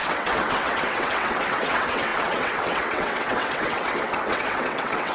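Audience applauding: a dense, steady round of clapping from a seated crowd.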